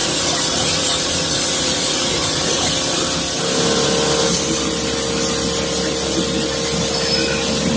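Gravity-feed air spray gun spraying paint, a short hiss of air and paint about halfway through, over a steady electrical hum.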